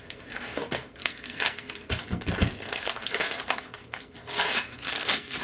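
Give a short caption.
Packaging of a box of instant pudding mix being crinkled and torn open by hand, in irregular rustling bursts.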